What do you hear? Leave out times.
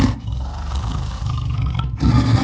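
Lion roaring.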